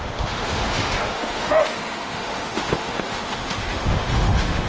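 Classic cross-country skis sliding in the tracks and ski poles clicking into hard snow among a pack of skiers, over wind rumble on the microphone. A brief call rings out about two seconds in.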